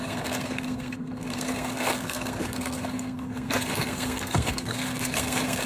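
Pink butcher paper rustling and crinkling as hands fold and press it tight around a rack of beef short ribs, with a few sharper crinkles, over a steady low hum.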